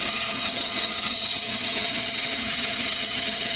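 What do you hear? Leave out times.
Cooling fans of a rack cabinet's exhaust fans and freshly powered-on server nodes whirring loudly, with several steady whines over the rush of air.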